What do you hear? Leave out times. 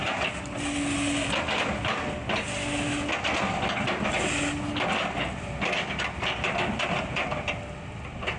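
Excavator bucket chopping an old oil palm trunk into chips.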